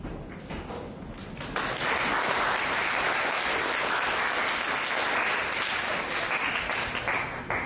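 Audience applauding: a few scattered claps at first, then full applause for about six seconds, dying away near the end.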